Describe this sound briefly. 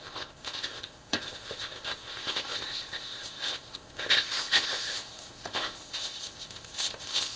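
Plastic and paper packaging rustling and crinkling in irregular bursts as a boxed portable LCD TV and its accessories are unwrapped by hand, with sharp clicks of the box and wrapping being handled and short pauses between. A faint steady hum sits underneath.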